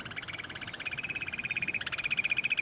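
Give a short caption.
Eurasian oystercatchers piping.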